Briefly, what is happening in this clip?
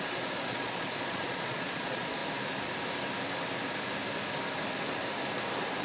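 Inside a Kinki Sharyo Link light rail car running at speed.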